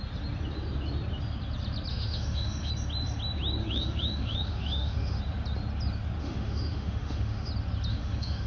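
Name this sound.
bird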